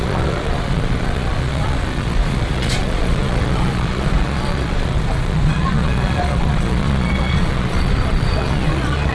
Dalong St., Datong Dist., Taipei City - walking in the Street
night market, Traffic sound
9 April, ~18:00